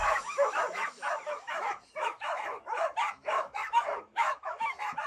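Excited Vizslas whining and yipping in a rapid run of short, high cries, several a second, as they jump up to greet a person.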